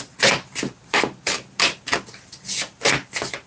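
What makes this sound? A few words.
playing cards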